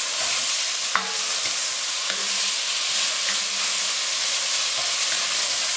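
Onion and spice masala with freshly added chopped tomatoes sizzling in oil in an enamelled pot, stirred with a wooden spoon. The hiss is steady, with a few light clicks of the spoon against the pot.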